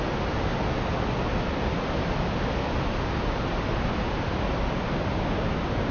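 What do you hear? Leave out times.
Steady rushing of a mountain waterfall and the white-water rapids below it, the Cascada del Estrecho.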